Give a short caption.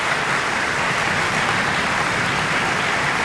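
Audience applause. A few scattered claps first.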